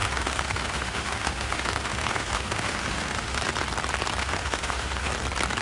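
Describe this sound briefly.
Steady heavy rain, with drops hitting a clear plastic umbrella held over the microphone.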